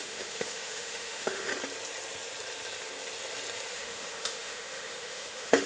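Mutton and freshly added grated turnip and beetroot sizzling steadily in oil in a cooking pot. A few short clicks and knocks from handling in the pot come through, the loudest near the end.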